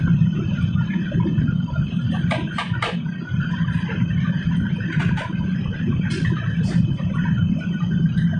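Steady noise of a commercial wok burner with a tap running, broken by sharp metal clinks of a ladle on the wok and pans, a pair about two and a half seconds in and several more later.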